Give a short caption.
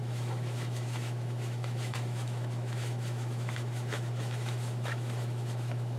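Cotton fabric and batting rustling softly as a sewn bowl cozy is turned right side out by hand.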